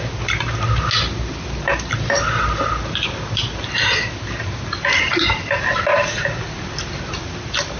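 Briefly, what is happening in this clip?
Chopsticks and a metal spoon clinking and scraping against a saucepan as pasta is picked up and eaten from it, in irregular sharp clicks.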